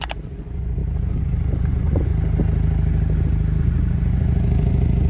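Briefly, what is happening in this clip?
Jeep Wrangler JL engine running at steady revs with a strong low hum as the Jeep crawls over the flex course, its suspension articulating.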